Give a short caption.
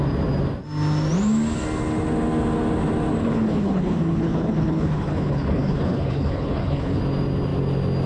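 Supercharged Sea-Doo-based race jet ski engine running.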